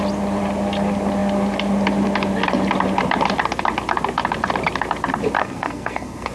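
Scattered hand clapping from a small group of guests, starting about two and a half seconds in and dying away near the end. A low steady hum runs underneath and stops about three seconds in.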